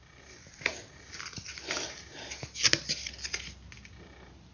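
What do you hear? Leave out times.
One Piece Card Game trading cards being handled and flipped through by hand: dry rustling of card stock broken by sharp flicks and snaps, a handful of them louder than the rest.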